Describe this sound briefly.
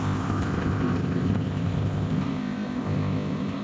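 Motor grader's diesel engine running steadily under load as its blade grades soil.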